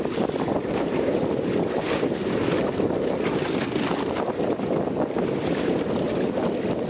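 Wind buffeting the microphone, with water rushing along the hull of a small sailing dinghy under way, as a steady noise without breaks.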